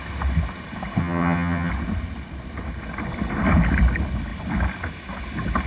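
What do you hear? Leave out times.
Shallow surf washing and splashing around a plastic kayak as it is pulled out through small breaking waves, with water slapping the hull and wind buffeting the microphone.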